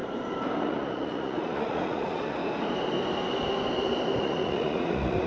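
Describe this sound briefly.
New York City subway train pulling into an underground station and braking to a stop: wheels rumbling on the rails, with wheel squeal and high steady whines that change pitch in steps.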